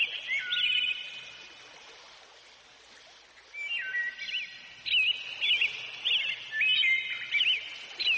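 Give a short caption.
Birds singing: quick, whistled chirping phrases with sharp pitch glides, coming in three spells over a faint steady hiss.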